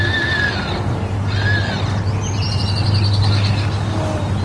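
Birds calling: a short whistled note, then a quick trill of high repeated notes, over a low steady hum.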